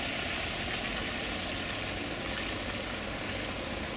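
Steady street ambience on a wet day: an even hiss with a low rumble, from light rain and traffic on a wet road.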